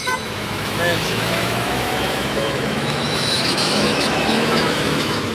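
Busy city street traffic: engines of minibuses, cars and a small truck passing close by, swelling as a vehicle goes past, with people's voices in the street mixed in.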